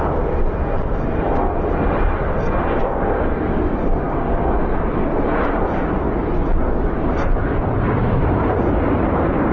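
Embraer regional jet's twin turbofan engines at takeoff power, a loud, rough, low roar that swells and fades unevenly as the jet rolls down the runway and lifts off.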